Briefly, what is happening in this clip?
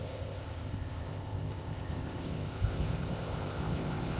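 Automatic rollover car wash gantry working over the car, heard from inside the cabin: a steady rush of spraying water and machinery with a low rumble.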